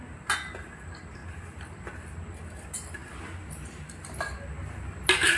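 Stainless-steel plate and bowl knocking and scraping as chopped onions are pushed off the plate into the bowl by hand. There is a light knock about half a second in, a few faint taps, and a louder scraping clatter near the end.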